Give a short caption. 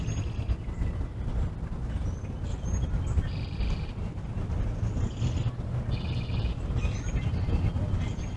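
Several small birds calling over and over.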